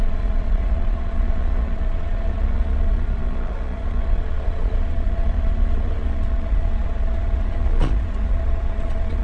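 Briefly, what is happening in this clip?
Kioti RX7320 tractor's diesel engine running steadily while the tractor reverses and hitches up.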